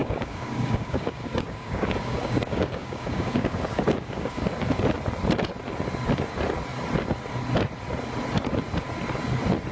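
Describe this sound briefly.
Three Mercury Verado 300 outboards running at speed with the boat on plane, a steady whine under heavy wind noise on the microphone.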